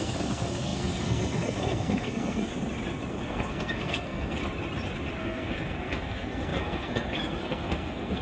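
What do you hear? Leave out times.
Narrow-gauge steam locomotive approaching and passing close with a train.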